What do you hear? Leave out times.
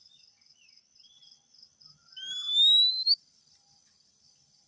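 Male oriental magpie-robin singing.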